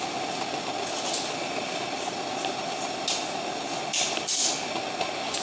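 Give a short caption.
A steady mid-pitched hum, with a few short rustling swishes.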